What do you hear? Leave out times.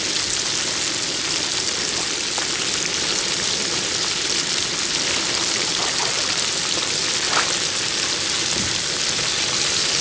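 Whole fish frying in a pan of hot oil.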